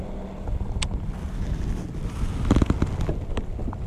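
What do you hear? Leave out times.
Wind buffeting the camera microphone in an open boat, a steady low rumble. A few sharp clicks and knocks are scattered through it.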